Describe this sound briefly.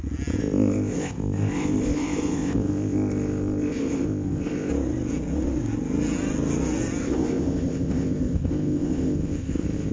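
Enduro dirt bike engine running under load, revving up and down with the throttle as it rides a rough trail, with wind hiss on the microphone.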